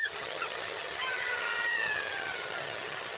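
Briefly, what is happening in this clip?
Gulf surf breaking and washing up the beach in a steady rush.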